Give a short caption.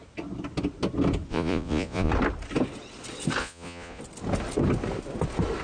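Car keys jangling and clothing rustling as someone climbs into a car's driver's seat.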